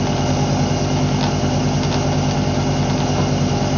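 Aoyue Int 852A+ hot air rework station's built-in air compressor running steadily at maximum airflow with the heating element off, a noisy, vibrating hum: the station is in its cool-down cycle before it switches itself off.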